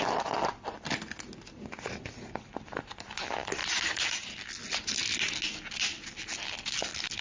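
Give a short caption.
Kinder Joy egg packaging being opened by hand: the seal peeled off an egg half, the plastic toy capsule pulled apart and a paper toy leaflet unfolded. Irregular bouts of crinkling and tearing with sharp clicks and snaps, separated by short pauses.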